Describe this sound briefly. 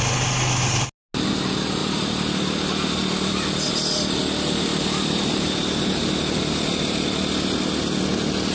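Steady engine hum with background street noise and faint voices.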